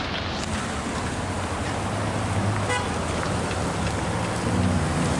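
Cars and a pickup truck driving over a railroad grade crossing on wet pavement, with tyre noise and engine hum. A very short horn toot comes about two and a half seconds in.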